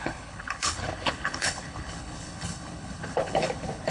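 A few sharp, light plastic clicks and taps from diamond-painting work: drills and the drill pen and tray being handled. The two loudest clicks come about one and one and a half seconds in, with a few softer ones later.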